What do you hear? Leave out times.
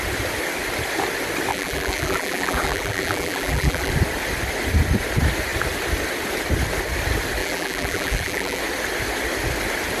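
Steady rush of a shallow rocky river.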